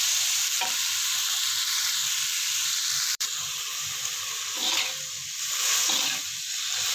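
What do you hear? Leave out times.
Water spinach sizzling in a hot metal wok as it is stir-fried with a metal spatula.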